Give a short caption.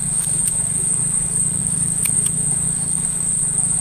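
Insects shrilling in one steady high-pitched note, with a few sharp clicks of scissors snipping raw shrimp into bait.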